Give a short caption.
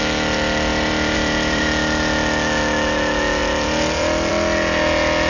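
Pickup truck's engine held at high revs in a burnout, the rear tyres spinning and smoking; the revs rise and fall again and again.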